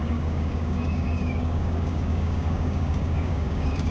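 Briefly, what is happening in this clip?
Interior noise of a Scania L94UB single-deck bus under way, heard from the passenger cabin: a steady low diesel engine drone with road and tyre noise.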